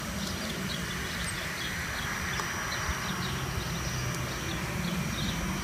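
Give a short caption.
Large-scale USA Trains New York Central PA-1/PB-1 model diesel set, analog version with no sound module, running on garden-railway track: a faint, steady rhythmic clicking of wheels over the rails with a low rumble.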